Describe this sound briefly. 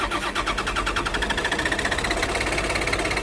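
Samsung excavator diesel engine cranked over by its starter motor in a fast, even rhythm without catching; its fuel shutoff valve is staying closed.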